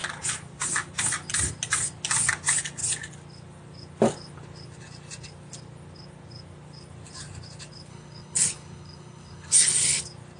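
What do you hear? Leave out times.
Aerosol spray paint can hissing in many short bursts, some in quick runs, as paint is sprayed. A few sharp knocks come in between.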